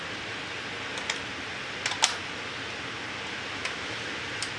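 A few small plastic clicks and taps, the loudest pair about two seconds in, as the front cover is pressed into place on a laptop hard drive caddy. A steady hiss lies under them.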